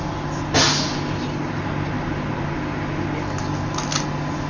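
Transperth A-series electric train standing at a platform, its onboard equipment humming steadily, with a short loud hiss about a second in and a few faint clicks near the end.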